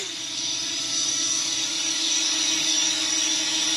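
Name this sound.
drone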